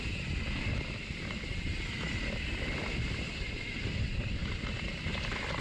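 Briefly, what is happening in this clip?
Wind rushing over the microphone and tyres rolling over a dirt and rock trail as a mountain bike descends, with the bike rattling over the rough ground.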